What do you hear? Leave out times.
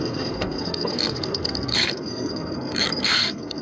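Fishing reel's drag screaming as a big sturgeon runs and pulls line off the spool: a high, steady whine with several rasping surges.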